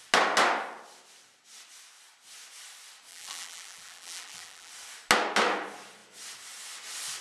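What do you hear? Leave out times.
Hand rubbing and sanding strokes across a bare steel car trunk lid during dent repair, in several bouts with short pauses.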